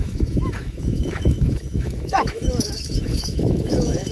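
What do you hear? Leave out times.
A pair of bullocks drawing a seed drill through a field.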